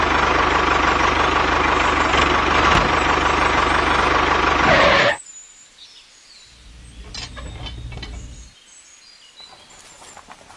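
Small motor and gearing of a toy-scale DIY model tractor running with a steady whine and hum, cutting off suddenly about five and a half seconds in. After that, fainter short spells of motor hum and a few small clicks.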